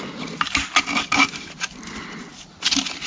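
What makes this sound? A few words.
rotary tool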